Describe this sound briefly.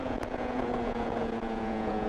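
Yamaha YZF-R6's inline-four engine revving up under hard acceleration, its pitch rising steeply.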